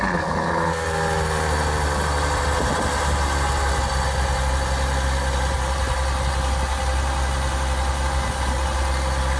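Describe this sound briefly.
Ferrari 812's 6.5-litre naturally aspirated V12 idling through its quad exhaust.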